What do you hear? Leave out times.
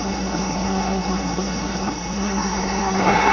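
Steady low hum and hiss of a television's sound recorded off the set, with no dialogue.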